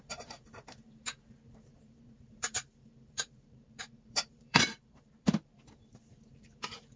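Metal serving spoons clinking and scraping against a rice cooker's inner pot, a steel pan and a china plate as rice and rendang are dished up: a faint string of short, separate clicks and knocks, the loudest two about four and a half seconds in.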